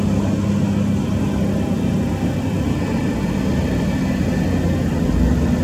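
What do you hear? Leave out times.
Hitachi ZW310 wheel loader's diesel engine running and revving up and down several times as it works.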